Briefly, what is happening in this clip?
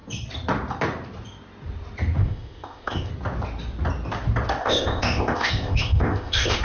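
Table tennis rally: the ball clicking off the bats and the table in quick succession.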